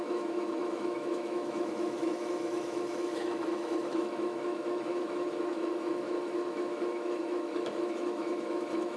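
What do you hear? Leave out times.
Drill press running at a steady pitch while drilling screw holes through a thin metal cover panel backed by a wood block.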